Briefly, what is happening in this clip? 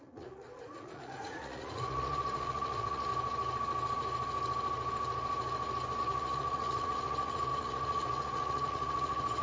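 bernette b38 computerised sewing machine stitching fabric.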